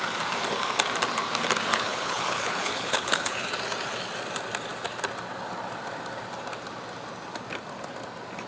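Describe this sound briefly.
Model passenger train rolling past on its track.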